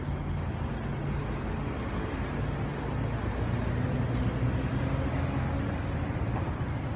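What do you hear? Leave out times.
Steady low rumble of engines and road traffic.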